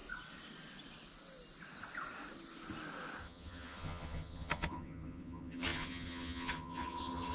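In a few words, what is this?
insects and birds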